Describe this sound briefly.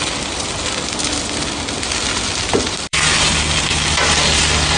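Egg-and-flour-coated flathead fillets sizzling steadily on a hot barbecue hotplate.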